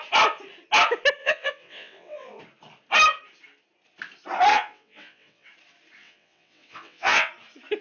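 Small dog barking at a balloon it is trying to reach and pop: short, sharp barks, a quick run of them about half a second in, then single barks spaced a second or more apart.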